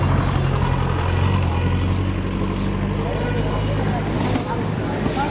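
A motor vehicle's engine running with a steady low hum that fades out about four seconds in, over the chatter of a street crowd.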